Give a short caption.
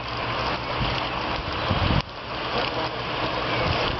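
A steady rushing hiss of outdoor noise.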